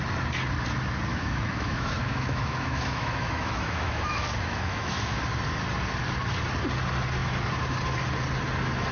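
Heavy diesel truck engine running steadily, a low even drone, with a few faint knocks over it.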